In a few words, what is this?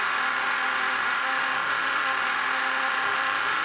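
model engine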